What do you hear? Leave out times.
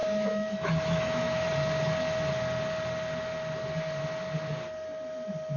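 Vacuum cleaner running with a steady motor whine.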